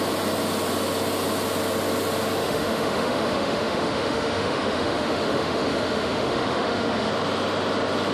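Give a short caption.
A log loader's diesel engine running steadily, heard from inside the operator's cab while the machine works logs.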